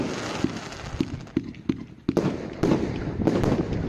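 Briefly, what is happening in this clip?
Epic Fireworks Silver Willow 50-shot barrage cake firing.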